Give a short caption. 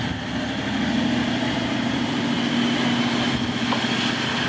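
KiHa 40 diesel railcar pulling away from a station, its diesel engine running under power as it moves off down the line.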